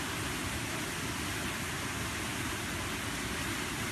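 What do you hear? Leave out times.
Large waterfall, white water plunging down a steep rock face: a loud, steady rush of falling water that never changes.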